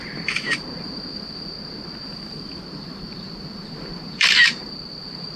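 Camera shutter clicks: a faint one about half a second in and a louder one about four and a half seconds in, over a steady high-pitched insect trill.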